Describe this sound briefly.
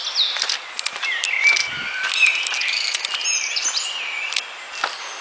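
Several birds singing and calling in quick whistled phrases, over the scattered steps of someone walking on a dirt woodland path.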